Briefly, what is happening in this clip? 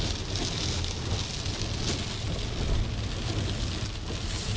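Rain and wet-road noise heard from inside a moving car: a steady hiss of rain and tyres on the wet road over a low rumble of the car.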